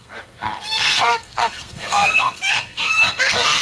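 A flock of white domestic geese honking, with many short calls overlapping one another from about half a second in.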